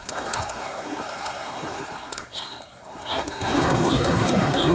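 A bird calling: a short, high chirp repeated about once every second from about halfway in. Beneath it is a rushing noise that swells louder a little past the middle.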